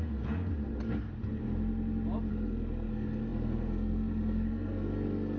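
Honda Civic EG's carbureted D15 four-cylinder engine catching and running unevenly for about two seconds, then settling into a steady idle, its revs rising slightly near the end. It is running on fuel poured straight into the carburetor, with the tank empty.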